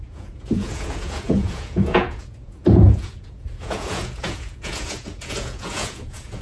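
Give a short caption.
Plastic bags of yarn rustling and shuffling as they are pushed onto a shelf.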